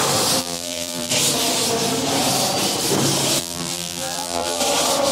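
A duster rubbing chalk off a chalkboard in repeated back-and-forth strokes, a soft scratchy swishing.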